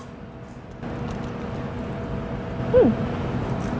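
A single sharp tap, like an egg cracked on the rim of a stainless steel pot. About a second later comes a steady swishing of cookie batter being mixed in the pot, which stops suddenly near the end.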